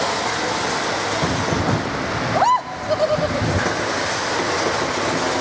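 Spinning roller coaster car running along its track: a steady rattling rumble of wheels on the rails, with a brief rising-and-falling squeal about two and a half seconds in.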